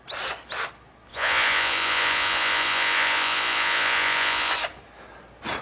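Cordless drill spinning a rod-building reamer to open up the bore of a reel seat. Two quick trigger blips come first, then a steady run of about three and a half seconds with an even whine that cuts off suddenly.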